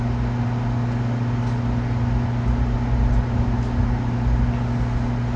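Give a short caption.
Steady electric motor hum, unchanging.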